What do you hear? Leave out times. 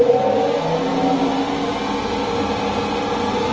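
Drill press spindle and belt drive, driven by a 1 kW three-phase motor on a variable frequency drive, running with a steady whir.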